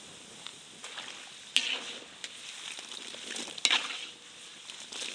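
Pieces of lamb sizzling and bubbling as they fry in rendered fat in a large pot. Sharp crackles of spitting fat break through now and then; the loudest come about one and a half seconds in and again about four seconds in.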